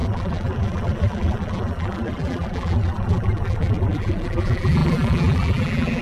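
Car engine running steadily, growing louder about five seconds in, with a faint rising whine near the end.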